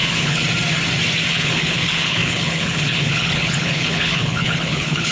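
Hot oil sizzling steadily, with a few small crackles.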